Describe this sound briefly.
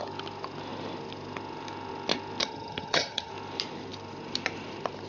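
Plastic construction bricks clicking as a small brick-built vehicle is pulled apart by hand: scattered light clicks.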